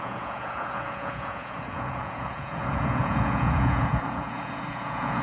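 Engine running steadily with a low hum and a rushing noise over it, the low rumble swelling for about a second and a half from two and a half seconds in.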